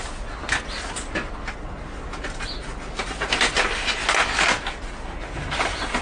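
Sheets of paper rustling and crackling as they are unfolded and handled, in irregular bursts that are loudest around the middle and again near the end.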